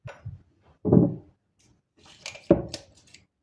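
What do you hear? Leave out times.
Kitchen utensils and dishes clinking and knocking in several separate bursts.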